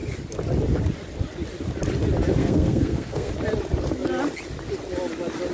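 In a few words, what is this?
wind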